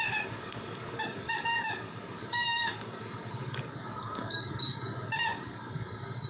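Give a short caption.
Yellow rubber squeaky toy squeaking again and again as a puppy chews it: short high squeaks in quick bunches.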